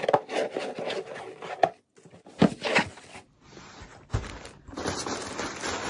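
Handling of a ribbon-tied cardboard gift box, with short rustles and scrapes as the ribbon is pulled off and the lid opened, and a soft thump about four and a half seconds in. Steady crinkling of tissue paper follows near the end.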